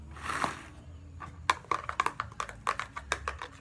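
Homemade glue slime being squeezed and kneaded in the hands, giving a quick irregular run of sharp sticky clicks and pops, several a second, from about one and a half seconds in. A short rustling noise comes just before, about half a second in.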